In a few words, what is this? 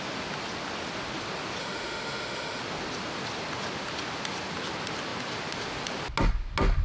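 axe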